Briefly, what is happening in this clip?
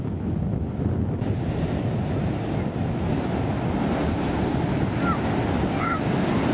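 Ocean surf breaking on the beach, with wind buffeting the microphone throughout.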